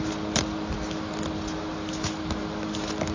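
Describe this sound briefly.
Stack of trading cards being handled and shifted in the hand, giving scattered soft clicks and flicks, over a steady low hum.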